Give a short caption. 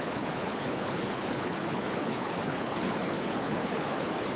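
Wind blowing steadily through pine trees, an even rushing noise with no gusts or lulls.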